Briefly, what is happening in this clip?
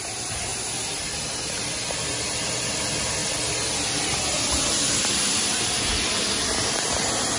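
Steam hissing from a clothes iron pressed onto a damp towel over carpet, the heat-transfer step that lifts a stain's residue into the towel.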